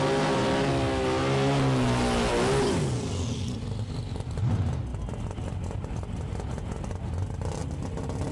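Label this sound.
car engine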